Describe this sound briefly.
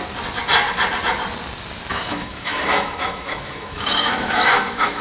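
Smashed ground-beef patty sizzling on a hot flat-top griddle, while a metal spatula scrapes across the steel under its edge in a series of short strokes to free it for flipping.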